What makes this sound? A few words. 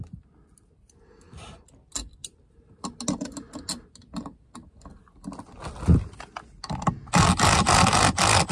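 impact driver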